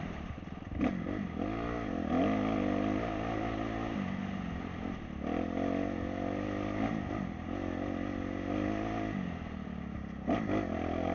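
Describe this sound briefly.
Dirt bike engine revving up and down as it is ridden hard over a rough trail, its pitch climbing and dropping again and again through throttle and gear changes. Occasional clattering knocks come through over the engine.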